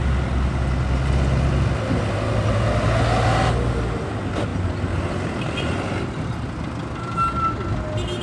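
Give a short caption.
Diesel dump truck engines running as the trucks pull away and drive over a dirt site.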